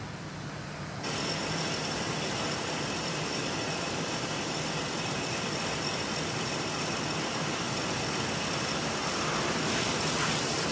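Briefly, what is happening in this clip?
Steady outdoor street noise with vehicle engines and traffic, no speech.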